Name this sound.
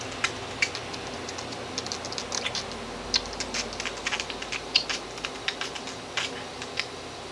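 budgie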